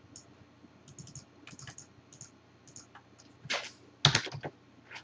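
Computer keyboard typing: irregular, scattered key taps, with a louder run of keystrokes about three and a half to four and a half seconds in.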